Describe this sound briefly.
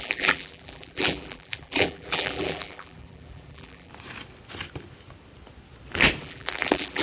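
Hands kneading, stretching and poking a large mound of mixed pink and blue glossy slime: sticky crackling with sharp pops of trapped air, in irregular bursts broken by two quiet pauses.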